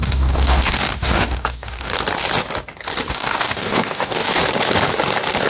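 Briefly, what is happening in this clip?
Clear plastic zip-lock bag crinkling and rustling as it is handled, opened and the shorts inside are pulled out.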